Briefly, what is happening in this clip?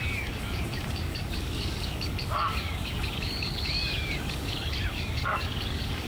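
Birds calling: repeated short, arched chirps.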